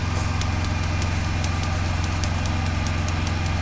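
Steady low hum of a truck's idling engine, with a few faint light clicks and rustles as salt is poured from a jar into a bowl of spices.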